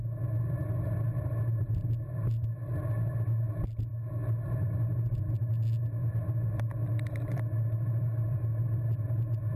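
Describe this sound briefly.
Wind rushing over the camera's microphone while riding a road bike at race speed: a loud, steady low rumble, with a few scattered clicks and knocks from the bike.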